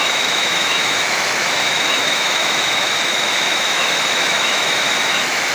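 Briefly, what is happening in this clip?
Heavy rain pouring steadily, with a river rushing beneath it. Over it runs a thin, high tone that keeps breaking off and starting again, with faint regular ticks.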